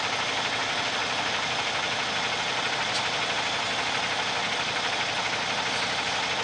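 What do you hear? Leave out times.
Kenworth semi-truck's diesel engine running steadily as the tractor pulls out of the shop bay, after a roadside lighting fault was traced to a fuse.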